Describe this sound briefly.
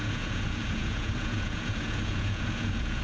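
Cessna 172's engine and propeller in flight, a low steady drone with a faint hum under a hiss.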